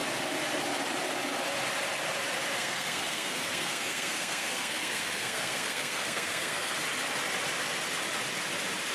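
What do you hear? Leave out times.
Several battery-powered Plarail toy Shinkansen trains running together on plastic track: a steady, dense mechanical noise, with a mid-pitched hum that swells and fades a few times as trains come close and move away.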